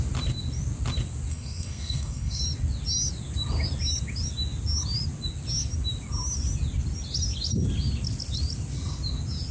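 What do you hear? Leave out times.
Birds chirping: many short, high notes repeating throughout, with a couple of lower rapid call series, over a steady low outdoor rumble.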